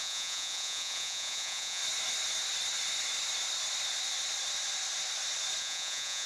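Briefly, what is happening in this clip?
Sawmill band saw running with a steady high whine while its blade rips lengthwise through a log.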